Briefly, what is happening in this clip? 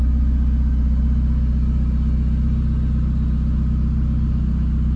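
Ferrari 488 Pista's twin-turbocharged V8 running steadily at low revs, a deep even rumble with no revving.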